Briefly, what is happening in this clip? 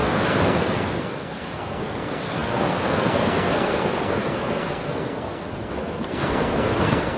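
Small surf waves breaking and washing up a sandy beach.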